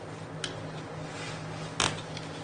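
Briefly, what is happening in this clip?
Thread being wound and pulled taut around the small nails of a string-art board: light clicks and short scrapes at irregular times as the thread catches and slides over the nail heads, over a faint steady hum.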